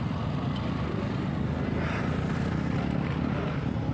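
Motorcycle engines running, a steady low rumble.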